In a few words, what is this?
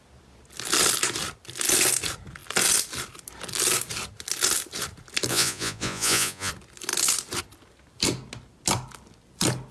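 slime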